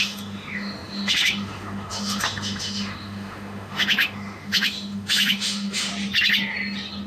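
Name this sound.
bird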